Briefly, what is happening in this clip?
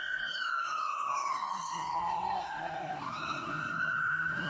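Scania P280 fire engine's diesel engine running as it pulls out.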